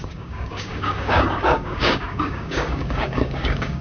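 A shepherd dog panting in quick, uneven breaths close by while being petted.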